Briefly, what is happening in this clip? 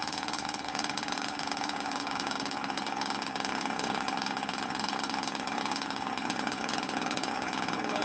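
Petrol RC buggy's small two-stroke engine starting: a few short bursts.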